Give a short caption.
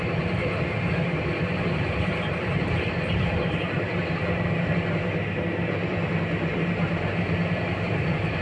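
Inside a Scania K230UB city bus under way: its rear-mounted nine-litre five-cylinder diesel running steadily, heard as a low rumble with a few held engine tones over road noise.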